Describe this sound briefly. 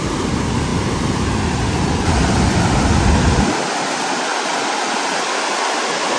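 Steady rush of a small waterfall and rapids pouring over bedrock in the Katashina River gorge.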